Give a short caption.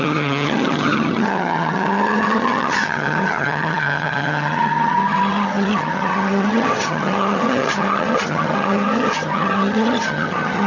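Rocket Bunny Nissan S14 drift car's engine revving hard and falling back again and again while its rear tyres squeal and skid through a drift.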